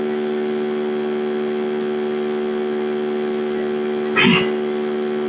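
Steady low electrical hum on the recording line, with one short faint sound about four seconds in.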